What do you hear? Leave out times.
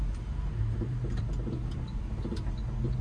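Pickup truck engine running at low revs, heard inside the cab as it creeps forward on the clutch alone without throttle, a steady low rumble.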